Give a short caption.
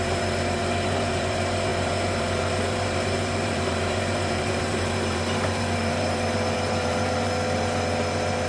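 Wine bottling line running: the rotary filler, screw-capper and bottle conveyor give a steady machine drone with several constant tones, unchanging throughout.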